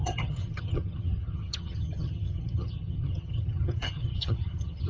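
Eating at a table: chewing and small scattered clicks of spoons and fingers against glass bowls, plates and a metal tray, with one sharper clink about four seconds in, over a steady low rumble.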